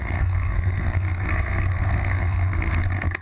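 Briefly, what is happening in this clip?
Full-suspension mountain bike riding over a grassy trail, heard from a seatpost-mounted camera: a steady loud rumble of rolling and air noise with grass brushing against the bike, and a few sharp knocks.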